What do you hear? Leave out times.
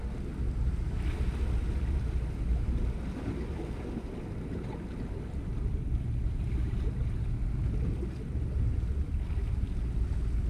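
Sea waves washing against shoreline rocks, with wind buffeting the microphone.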